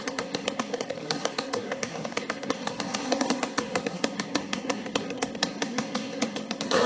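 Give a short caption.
Two-stroke chainsaw idling with a fast, even pulse.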